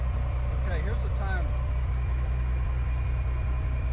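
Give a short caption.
Cessna 175's piston engine and propeller running steadily during a ground run, heard from inside the cabin as a loud, even drone. The run is to circulate leak-detector dye through the oil so the leaks show up.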